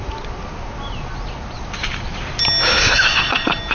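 Low wind rumble on the microphone, then from about two and a half seconds in a bright bell-like ringing with a few sharp clicks, fading just before the end.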